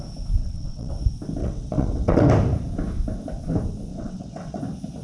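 Handling noise from a GoPro camera being turned and adjusted on its wing mount's extension arm: irregular soft clicks and knocks, with one louder knock a little over two seconds in.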